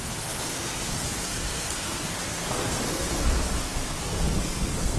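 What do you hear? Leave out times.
Steady rain.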